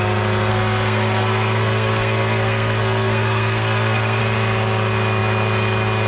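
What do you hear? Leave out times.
Engine and propeller of an open-frame ultralight aircraft running in flight, a steady loud drone.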